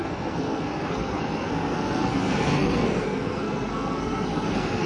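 Taiwan Railway push-pull Tze-Chiang express train (E1000 series) arriving at a platform, its electric power car running close past with steady wheel and running-gear noise, loudest about two to three seconds in as it draws level.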